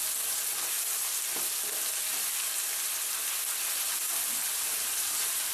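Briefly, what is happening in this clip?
Brinjal slices and spices sizzling in oil in a nonstick kadai. A wooden spatula stirs them, knocking and scraping irregularly against the pan.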